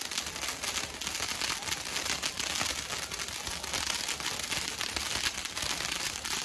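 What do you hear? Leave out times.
Smoky bamboo fireworks, a bamboo-pole rig of crackers spraying sparks from many arms, crackling continuously as a dense, even stream of tiny pops with no pauses or single loud bangs.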